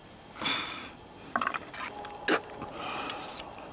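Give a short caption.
A knife cutting and scraping a small fish on a table of wooden poles. It makes short rasping strokes and sharp knocks of the blade against the wood.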